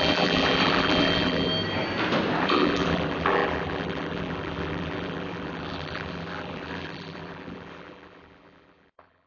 monheim, sankt josef krankenhaus, aufzug
aufzugfahrt morgens
soundmap nrw: social ambiences/ listen to the people - in & outdoor nearfield recordings